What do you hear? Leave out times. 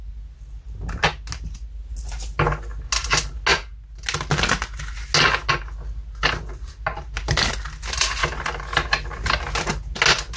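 A deck of tarot cards being shuffled by hand: irregular papery clicks and flicks of cards sliding against each other.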